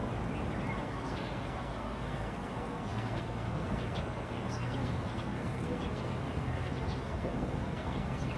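Outdoor ambience: a steady background noise with a low hum, and faint, short high-pitched bird chirps scattered throughout.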